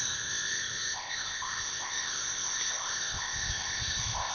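Crickets and other insects making a steady high chorus, with a short animal call repeated about twice a second. A brief low rumble of wind on the microphone comes about three and a half seconds in.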